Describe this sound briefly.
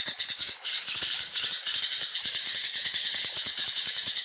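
Songbird masteran recording: a fast, rattling trill of rapidly repeated notes.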